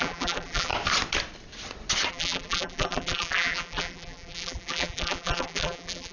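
Tarot cards being shuffled by hand: an irregular run of light slaps and clicks, about three or four a second.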